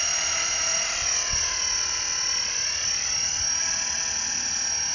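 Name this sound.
RC helicopter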